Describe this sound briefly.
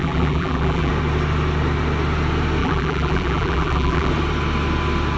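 Motor grader's diesel engine running steadily under load as the blade grades loose dirt, with a thin high whine over the engine note.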